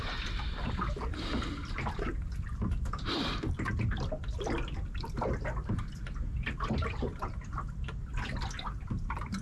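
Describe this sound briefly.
Small waves lapping and slapping irregularly against a small boat's hull, over a steady low rumble.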